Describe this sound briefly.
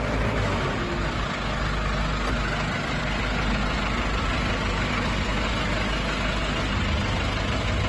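2003 JCB 3CX backhoe loader's diesel engine running steadily as the front loader arm lifts and the bucket tilts, with several sharp knocks scattered through.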